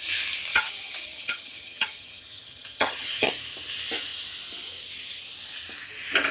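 Ginger, garlic and green chilli paste sizzling as it hits hot coconut oil in a metal kadai, with a steel spoon clicking and scraping against the pan as it is stirred. The clicks are most frequent in the first three and a half seconds.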